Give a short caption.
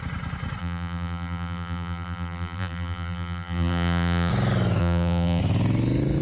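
Royal Enfield Interceptor 650 parallel twin, bored out to 865 cc with an S&S big bore kit and breathing through a large-diameter handmade exhaust. It runs steadily at low revs.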